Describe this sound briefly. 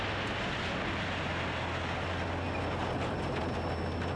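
Onboard sound of a Formula 750 racing car's engine under heavy wind noise.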